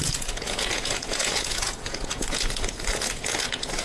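Thin clear plastic bag crinkling and crackling irregularly as small items are pulled out of it by hand.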